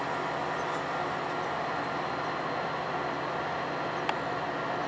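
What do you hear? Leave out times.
Steady mechanical hum of a bilevel commuter train standing at the platform, with several steady tones under a constant noise.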